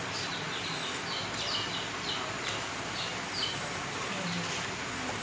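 Birds chirping: a quick run of short, downward-sweeping chirps for about the first four seconds, over a steady background hiss.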